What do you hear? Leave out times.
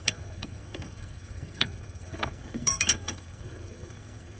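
A few faint metallic clicks and clinks as a steel hydraulic fitting is handled and threaded by hand into the load sense port of a tractor's power beyond block.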